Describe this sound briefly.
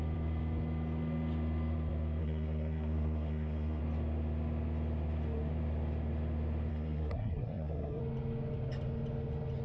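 Kioti DK40se tractor's diesel engine running steadily, heard from inside the cab.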